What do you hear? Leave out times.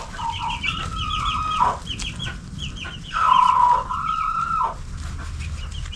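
A flock of ten-day-old broiler chicks peeping: many short, high chirps in quick runs, mixed with longer, lower calls that drop in pitch at their ends.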